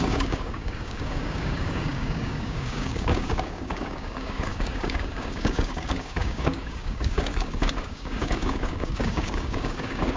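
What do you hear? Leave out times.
Mountain bike ridden down a rough singletrack trail: continuous tyre noise on dirt and rock, with frequent knocks and rattles from the bike over roots and rocks.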